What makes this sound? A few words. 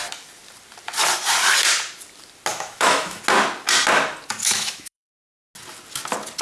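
view camera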